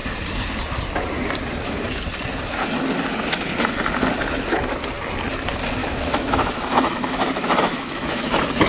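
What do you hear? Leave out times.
Mountain bike riding fast down a dirt singletrack, heard through the rider's action camera: wind buffeting the microphone over a low rumble and rattle of tyres and bike on the rough trail.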